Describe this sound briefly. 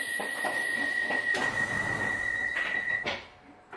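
Inside a London Underground 1973 Stock car at a station stop.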